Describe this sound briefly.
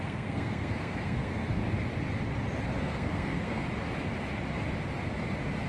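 N700-series Shinkansen bullet train running past the platform at close range: a steady, loud rush of wheels on rail and air.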